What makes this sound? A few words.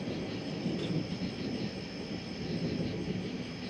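thunder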